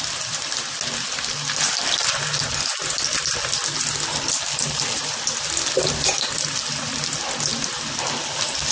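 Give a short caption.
Balls of urad dal batter deep-frying in hot oil.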